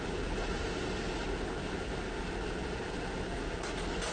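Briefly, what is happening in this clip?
Steady whirring rumble of a fan running.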